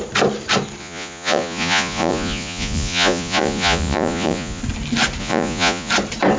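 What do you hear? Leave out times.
Knife chopping on a wooden cutting board.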